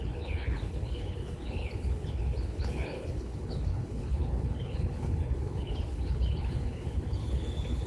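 Small birds chirping faintly now and then over a low outdoor rumble. A sudden loud noise starts at the very end.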